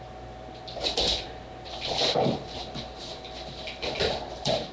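A Weimaraner pouncing at a laser pointer dot, her paws and body knocking and scrabbling on the wooden floor and the bed: a knock about a second in, a cluster of scuffles a second later, and two more knocks near the end.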